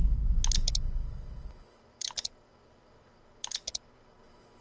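Computer mouse clicks in short double and triple bursts, three times, as the cursor clicks a Subscribe button and then a notification checkbox. A low rumble dies away over the first couple of seconds.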